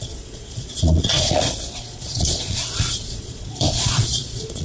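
Hands mixing and kneading empanada dough in a bowl: soft rubbing and squishing, with louder knocks of the bowl about a second in and again near the end.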